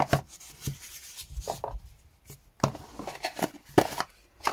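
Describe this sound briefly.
Unboxing handling sounds: a cardboard box being opened and rubbed, with scattered light knocks as the box and a small flashlight are set down on a wooden tabletop.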